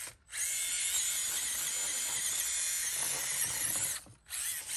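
Electric motor and geared drivetrain of a Losi Night Crawler SE 1/10 scale RC rock crawler whining steadily under throttle, cutting out briefly twice when the throttle is let off, about half a second in and near the end.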